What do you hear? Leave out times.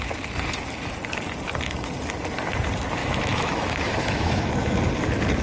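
Bicycle riding noise.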